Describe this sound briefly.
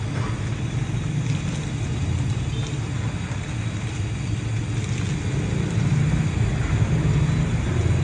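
Street traffic.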